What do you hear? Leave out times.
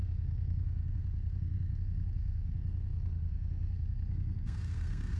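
BMW GS adventure motorcycles riding off-road, their engines running steadily under the rider, heard through a helmet-mounted camera.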